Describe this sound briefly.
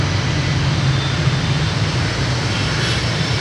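Steady low rumble of distant engines and road traffic, with no clear beginning or end.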